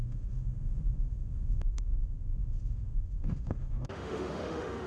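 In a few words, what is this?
road traffic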